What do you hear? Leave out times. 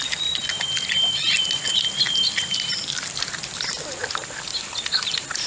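Icelandic Sheepdog puppies chewing and crunching raw chicken wings: irregular wet smacking and sharp crunching clicks, a few louder crunches now and then.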